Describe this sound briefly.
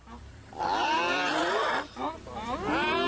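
Spotted hyena whooping.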